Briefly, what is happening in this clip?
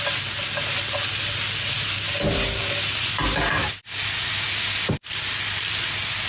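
Mushrooms and red bell pepper sizzling in olive oil in a non-stick frying pan on a gas hob, a steady frying hiss. A few short knocks and rattles come as the pan is tossed and the food stirred. The sound cuts out briefly several times.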